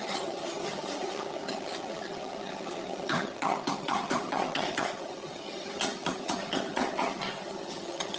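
Two quick runs of sharp knocks, about five a second: a knife blade striking the spit-roasted whole pig and its spit.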